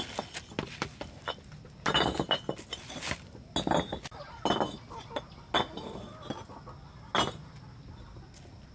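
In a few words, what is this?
clinking objects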